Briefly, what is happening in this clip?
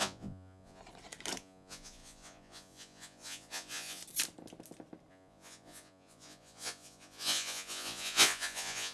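Foil Digimon Special Release 1.5 booster pack crinkling as it is handled.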